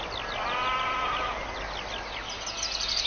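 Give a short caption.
Outdoor birdsong.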